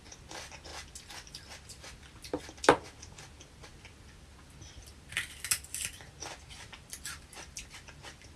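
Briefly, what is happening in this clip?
Close-up eating sounds: irregular crunching and chewing in short bursts.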